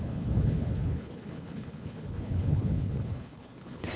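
A congregation murmurs a prayer line back in unison. Many voices blur into a low, indistinct rumble that swells twice, with no single voice standing out.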